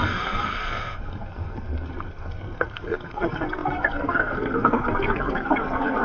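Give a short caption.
A scuba diver's regulator breathing underwater.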